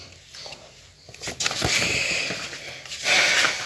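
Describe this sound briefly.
Magazine pages being handled and turned.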